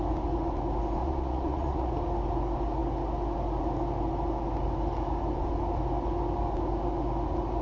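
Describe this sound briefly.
Steady background hum and hiss with no distinct events: constant room noise.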